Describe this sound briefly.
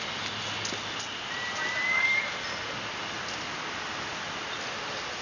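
Steady outdoor background noise.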